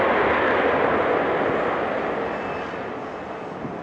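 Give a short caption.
Jet engines of a widebody twin-jet airliner rolling out after touchdown.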